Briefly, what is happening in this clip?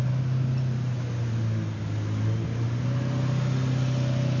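Apollo Intensa Emozione's naturally aspirated 6.3-litre V12 idling steadily.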